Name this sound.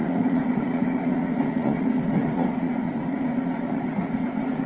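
diesel locomotive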